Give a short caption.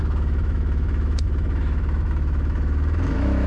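Snowmobile engine idling steadily.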